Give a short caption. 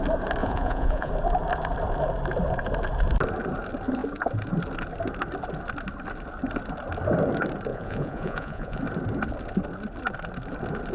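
Boat and water sounds.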